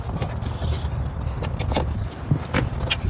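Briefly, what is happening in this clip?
Irregular clicks, taps and scrapes of gloved hands working on metal panels, fittings and the rubber floor mat of a mini excavator's cab, over a low rumble.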